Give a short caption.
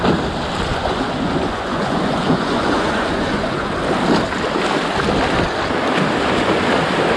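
Fast river water rushing and splashing around a canoe running a riffle, heard from on board, with a few short paddle splashes.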